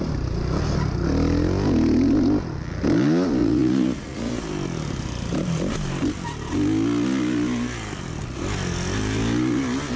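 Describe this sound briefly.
Motocross dirt bike engine revving hard under load, its pitch rising and falling again and again as the throttle is opened and rolled off around the track.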